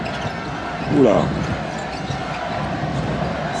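Steady crowd noise from a packed basketball arena, with a basketball being dribbled on the hardwood court.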